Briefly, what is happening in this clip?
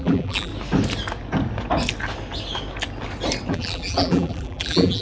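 Close-up chewing and wet mouth sounds of someone eating rice and chicken curry by hand.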